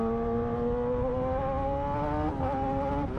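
Kawasaki ZX-10R's inline-four engine and exhaust pulling under acceleration, its pitch climbing steadily, with short breaks about two and a half seconds in and again shortly after.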